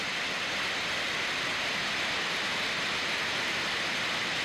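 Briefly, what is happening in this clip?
Steady rush of floodwater pouring over the overflowing Tulsi Lake spillway.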